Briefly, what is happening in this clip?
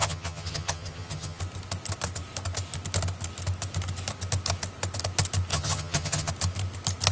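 Typing on a computer keyboard: a continuous run of quick key clicks as a sentence is typed, over a low steady hum.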